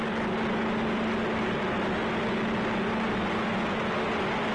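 Corn drying machine's fan running loud and steady: a constant rushing noise with a low hum under it.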